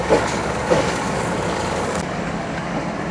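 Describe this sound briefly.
Diesel works locomotive running slowly, its engine drone growing steadily louder as it approaches, with occasional sharp metallic clanks.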